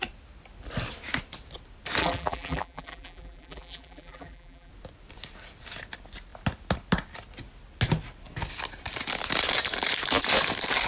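A foil trading-card pack of 2021 Donruss Football is torn open, with loud crinkling of the wrapper for about three seconds near the end. Before that come scattered light rustles and clicks of handling.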